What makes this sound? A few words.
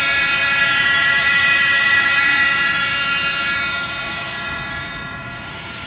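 train horn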